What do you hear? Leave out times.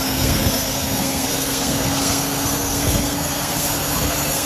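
Rolls-Royce Gem turboshaft gas turbine engine running.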